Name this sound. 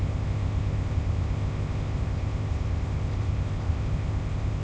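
hum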